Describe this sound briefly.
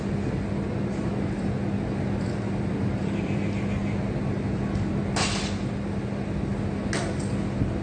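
A steady low hum over constant background noise.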